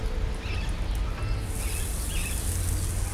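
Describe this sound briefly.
Sliced sausage sizzling in a hot nonstick frying pan.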